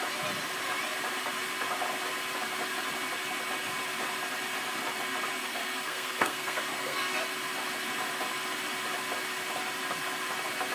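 Electric air blower driving a homemade draft ball machine, running steadily as the balls are blown around inside the plastic jug. Two sharp clicks stand out, one about six seconds in and one near the end.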